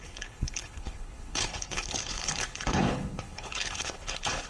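Aluminium foil crinkling as it is pulled open by hand, in irregular crackles. A single sharp knock about three seconds in is the loudest sound.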